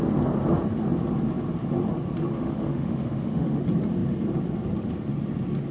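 Rolling thunder rumbling low and continuously, swelling about half a second in.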